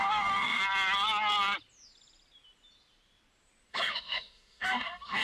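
Alpaca giving a honking, braying call: one long, wavering call that stops about one and a half seconds in, then after a pause three short calls near the end.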